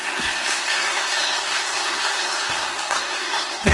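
Audience applauding, an even patter of clapping, with one sharp knock near the end.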